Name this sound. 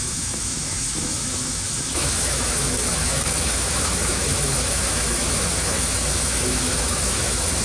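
background hiss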